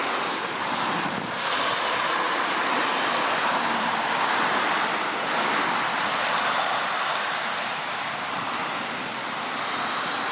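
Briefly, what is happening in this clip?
Tractor and its reel gang mower cutting grass at a distance, heard as a steady rushing drone without a clear engine note, mixed with wind on the microphone.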